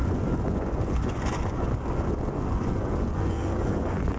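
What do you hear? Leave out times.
Small 100 cc Mondial motorcycle engine running steadily, carrying the bike along a dirt trail, with wind blowing over the microphone.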